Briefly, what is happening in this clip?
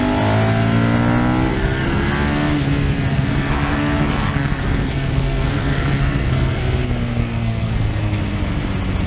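A Britten V1000 racing motorcycle's V-twin engine under hard use on track, revving up and down as the rider accelerates, changes gear and brakes.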